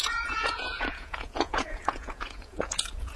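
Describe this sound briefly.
Close-up mukbang eating sounds: biting into and chewing pan-fried stuffed buns with crisp, browned crusts, in a dense run of crunchy bites and chews.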